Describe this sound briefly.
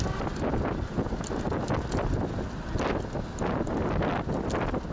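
Wind rushing over the microphone and engine and road noise from a moving vehicle, steady and loud, with frequent short knocks and rattles from the ride.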